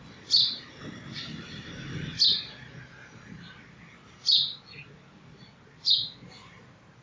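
House sparrow chirping: four loud, sharp chirps about two seconds apart, with fainter chirps in between.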